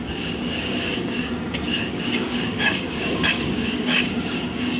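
Wooden rolling pin rolling stuffed dough on a flour-dusted wooden board: faint, repeated soft rubbing strokes with light taps, over a steady faint hum.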